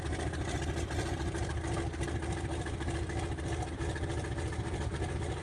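Antonov An-2's Shvetsov ASh-62 nine-cylinder radial engine running steadily at low speed after a cold start, with a fast, even exhaust beat.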